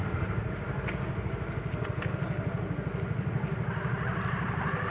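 A motor running steadily, with a fast, even low pulse and a few faint clicks.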